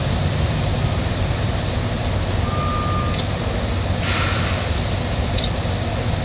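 Steady outdoor low rumble and hiss, with a few short, thin, high chirps, most likely small birds, scattered through it and a brief hiss of noise about halfway.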